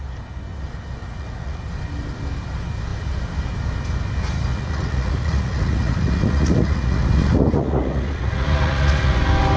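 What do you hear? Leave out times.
An approaching Union Pacific freight train.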